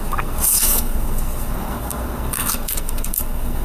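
Small metal and plastic parts of a spinning reel's body clicking and scraping as they are handled and fitted by hand: a short rasp just under a second in, then a few sharp clicks a little before the end.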